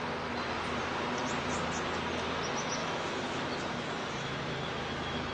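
Steady, loud rushing background noise with a low hum under it, of the kind PANN files as road traffic. A few faint, short, high bird chirps sound between about half a second and two and a half seconds in.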